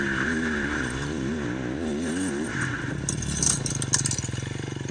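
Dirt bike engine running as the bike approaches, its pitch wavering up and down as the rider works the throttle. From about three seconds in there is a clatter of gravel and dirt sprayed by the rear tyre as the bike slides into the turn.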